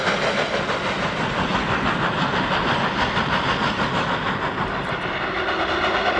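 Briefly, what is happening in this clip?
NGG16 narrow-gauge Garratt steam locomotive working a train under steam, with the wagons rolling on the rails.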